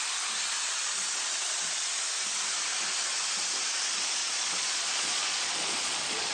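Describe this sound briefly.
Steam locomotive letting off steam.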